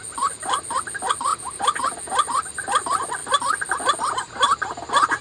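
Rapid series of short squeaky calls of a white-breasted waterhen, several notes a second, with a steady high thin whine behind them.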